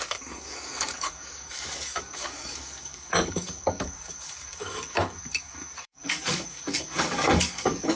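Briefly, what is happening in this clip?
Irregular series of sharp knocks and thuds.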